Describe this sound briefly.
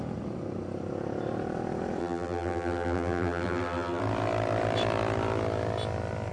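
Motorcycle engine heard from on board while riding.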